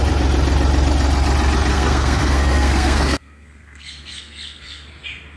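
Tractor engine running steadily with a low hum while pulling a seed drill through a dry field. It cuts off abruptly about three seconds in, leaving near silence with a few faint bird chirps.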